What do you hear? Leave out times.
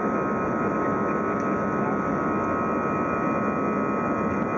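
Airbus A319 jet engines heard inside the passenger cabin: a steady, even rumble with a constant high whine over it.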